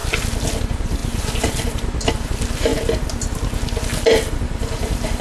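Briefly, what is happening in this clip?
Hands squishing through raw ground beef, beaten egg, marinara and chopped onion in a bowl, making soft, irregular wet squelches.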